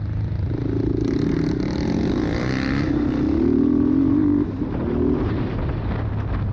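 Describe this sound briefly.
ATV engine running while being ridden, its pitch rising and falling as the throttle is opened and eased off.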